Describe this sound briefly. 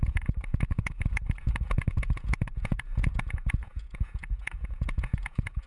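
Downhill mountain bike ridden fast over dirt and rocks, heard from a helmet-mounted camera: a constant rapid clatter and rattle of the bike over the rough trail, over a heavy low rumble.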